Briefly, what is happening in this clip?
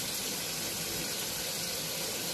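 Onions and peppers sizzling in oil in a stainless steel skillet, a steady hiss.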